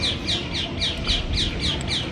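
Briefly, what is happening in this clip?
A bird calling.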